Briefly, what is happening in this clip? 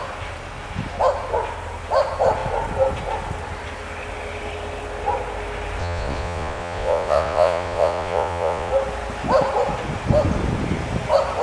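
A dog barking repeatedly in short, irregular bursts over the low, steady rumble of a departing passenger train.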